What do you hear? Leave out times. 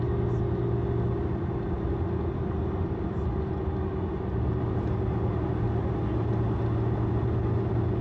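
Iveco Tector 6 six-cylinder diesel engine of an Iveco Midirider bus running at a steady speed, an even hum that holds one pitch without revving up or down.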